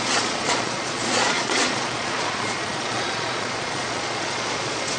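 A few light knocks and clicks in the first two seconds as bent steel rods are handled and set down on a cardboard template over a steel bench, then a steady hiss of background noise.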